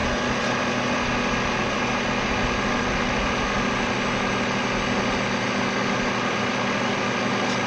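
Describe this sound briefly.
RC model boat's motor running at a steady pitch, a whine with a hum beneath it, picked up by the microphone of a camera mounted on the boat's deck.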